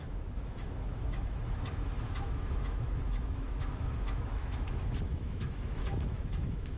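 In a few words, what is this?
wind noise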